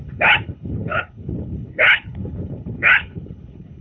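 Short, high yelping calls from a wild animal, four of them about a second apart, over a steady low rumble.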